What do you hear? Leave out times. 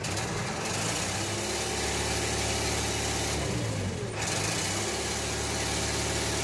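Excavator's diesel engine idling.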